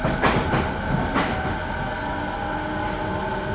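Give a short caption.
JR 209 series 2100 subseries electric train running, its MT68 traction motors whining with tones that rise slowly in pitch as the train gathers speed, over a steady rumble of wheels on rail.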